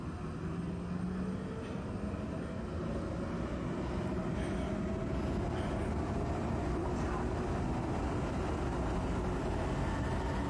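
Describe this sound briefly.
Munich U-Bahn B-Wagen with ASR drive pulling away.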